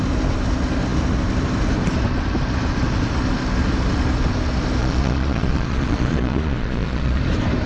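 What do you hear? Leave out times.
Wind buffeting the microphone of a camera on a road bike moving at about 30 to 40 km/h, with tyre noise from the asphalt: a loud, steady rush.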